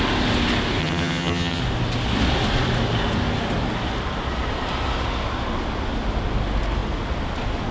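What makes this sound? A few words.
traffic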